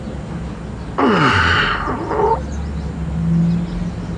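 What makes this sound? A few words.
sigh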